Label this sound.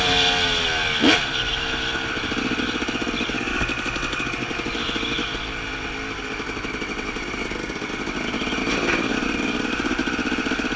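motorcycle engine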